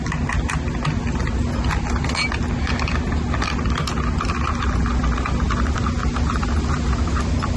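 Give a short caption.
Small irregular clicks and scrapes of a hand screwdriver backing screws out of the plastic lock housing on an e-bike battery lid.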